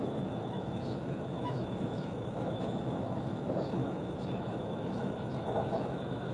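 Electric commuter train running at speed, heard from inside the carriage: a steady rolling noise of wheels on track.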